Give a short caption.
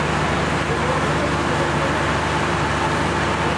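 Fire engine's motor running its pump at a steady speed, a constant drone with a few held tones over a dense hiss from the water jets and the fire.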